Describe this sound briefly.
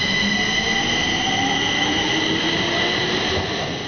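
Stockholm metro train pulling out of an underground station: a dense rumble under several steady high-pitched whining tones.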